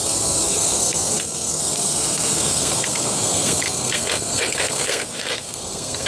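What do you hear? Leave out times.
Metallic clicks and rattles of an MG34 machine gun being handled for loading, its top cover opened and worked by hand.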